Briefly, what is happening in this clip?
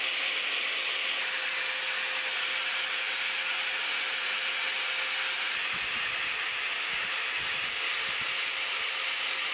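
Electric angle grinder running steadily with an abrasive disc grinding the edge of an aluminium plate knife blank: a steady motor whine under a hissing grind.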